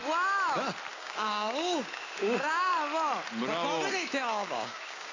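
Studio audience and judges applauding, with voices calling out over the clapping about four times.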